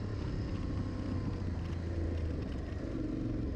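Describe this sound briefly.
Aprilia Tuareg 660's parallel-twin engine running under way on a dirt track, its pitch rising and falling as the throttle opens and closes.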